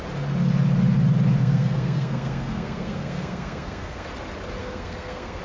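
A low droning rumble that swells up about half a second in and slowly fades away, over a faint steady hum.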